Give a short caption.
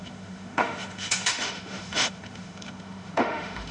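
Kitchenware being handled: about five sharp knocks and clinks of metal baking trays and spoons, spaced irregularly, over a low steady hum.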